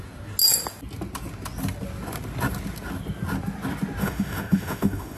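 A sharp metallic clink, then faint small clicks and scrapes of a screw being turned in by hand with a screwdriver through the plastic front fairing of a scooter.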